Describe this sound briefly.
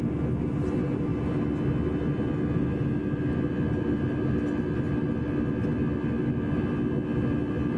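Steady cabin drone of an Airbus A320 in flight, heard inside the cabin beside the engine: jet engine hum and airflow rush with a steady tone running through it.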